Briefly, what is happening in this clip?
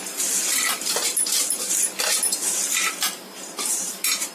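Crisp fried snack mixture of flattened rice, field beans and peanuts rattling and scraping against a perforated steel colander and a steel bowl as a hand pushes it through, with light clinks of the steel.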